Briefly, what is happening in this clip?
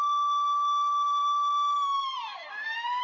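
Police car siren wailing.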